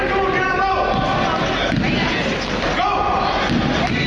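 A basketball bouncing on a gym floor during play, a few sharp thuds, over voices of players and spectators echoing in the gym.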